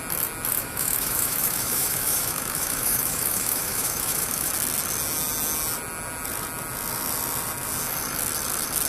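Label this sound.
electric toothbrush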